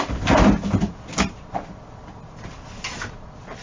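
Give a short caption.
Irregular knocks, taps and thuds of objects being handled and set down in a small room, about a dozen spread through the stretch with quiet gaps between.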